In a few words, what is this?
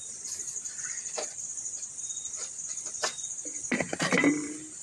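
PVC pipe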